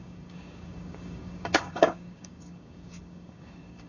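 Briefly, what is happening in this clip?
Skateboard on a concrete skatepark: a few distant clacks of the board.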